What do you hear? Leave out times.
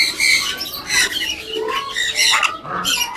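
Many birds squawking and chirping, with short, high calls overlapping one another throughout.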